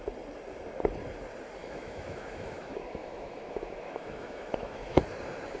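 Steady rush of a nearby waterfall, with scattered sharp knocks and clicks from an abseiler's boots and gear against rock; the sharpest knock comes about five seconds in.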